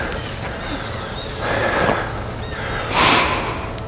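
Welsh pony breathing out hard twice: a soft breathy exhalation about two seconds in and a louder one near the end.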